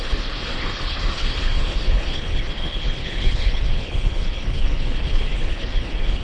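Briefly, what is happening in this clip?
Steady hissing rush of a Starship prototype venting propellant vapour on its launch stand as propellant loading finishes in the final minutes of countdown, with a low rumble underneath.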